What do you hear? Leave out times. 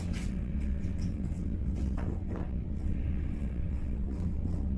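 Plastic hose fittings clicking and knocking as a garden hose is coupled to a pressure washer's water inlet.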